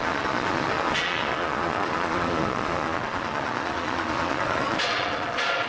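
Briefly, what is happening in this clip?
Machinery running steadily and loudly.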